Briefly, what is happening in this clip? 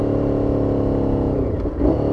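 Aprilia Shiver 750's stock 90-degree V-twin heard onboard while riding, its revs rising and falling with several brief breaks at gear changes.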